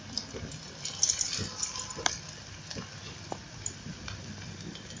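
Aloo tikkis (potato patties) shallow-frying in hot oil in a pan: a soft sizzle with scattered crackles and pops, busiest between one and two seconds in.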